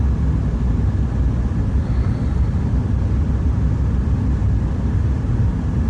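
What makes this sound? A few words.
room noise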